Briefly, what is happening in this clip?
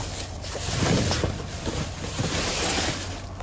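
Plastic bags, bubble wrap and cardboard boxes rustling, crinkling and scraping as they are pushed aside and rummaged through by hand, in irregular louder swells.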